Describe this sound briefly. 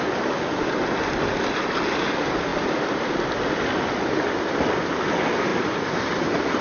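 Steady wash of sea water around a fishing kayak, with wind noise on the microphone.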